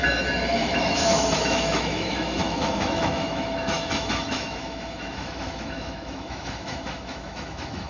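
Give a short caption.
River Line diesel light-rail railcar running on street track, with a steady rumble of engine and wheels.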